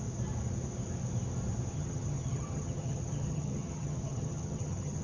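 Steady high-pitched drone of an outdoor insect chorus, crickets or katydids, unbroken throughout, over a constant low hum.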